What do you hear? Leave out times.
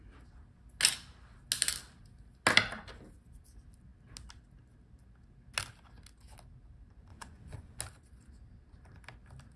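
Small clicks, taps and scrapes of a thin pry tool working the video-cable connectors loose on a Dell laptop's motherboard.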